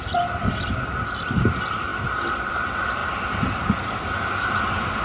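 Distant Renfe series 269 electric locomotive approaching with its freight train: a faint steady whine, growing slowly louder. Small birds chirp briefly and wind thumps on the microphone.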